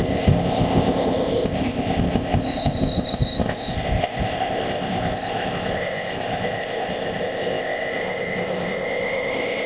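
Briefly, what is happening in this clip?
Racing pickup truck's V8 engine at full throttle, heard from inside the cabin. The pitch climbs through each gear and drops back at every shift or lift for a corner, again and again.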